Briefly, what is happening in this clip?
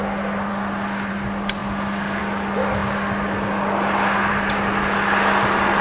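Distant steam train working across open country.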